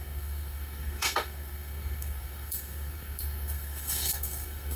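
Light handling noises: a quick double click, then a single click and a few small ticks, as a phone in a hard case is handled and moved, followed by a brief soft rustle about four seconds in.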